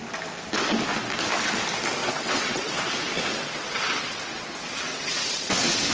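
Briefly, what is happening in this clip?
Hockey play: stick and puck knocks and thuds, with bursts of hiss.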